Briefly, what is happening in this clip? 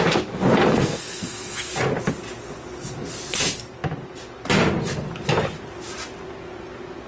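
Knocks and light clatter of thin wooden beehive frame bottom bars being picked up and set into a wooden frame-assembly jig.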